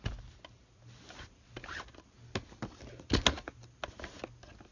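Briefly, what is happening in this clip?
Plastic VHS clamshell cases being handled on a bedspread: irregular clicks, taps and scraping rustles as a case is picked up, turned and set down.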